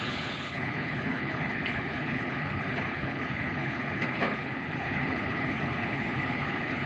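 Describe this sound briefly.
Steady roar of a commercial wok range's gas burner, with oil frying and bubbling in the large wok.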